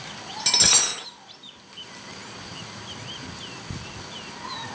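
T-handle 8 mm socket wrench working a bolt on a twin-tub washing machine's spin tub, with one brief, loud, high metallic ring about half a second in. Faint bird chirps follow in the background.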